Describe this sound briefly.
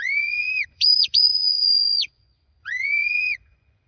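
Shepherd's whistle commands to a working sheepdog.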